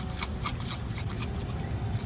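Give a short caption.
Raccoon crunching dry ring cereal taken from a hand: a run of sharp, irregular crunching clicks over a steady low rumble.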